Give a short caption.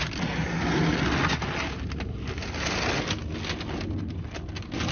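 Blue painter's tape and green masking paper being peeled off a spray-painted mini fridge: tape ripping away in short crackles.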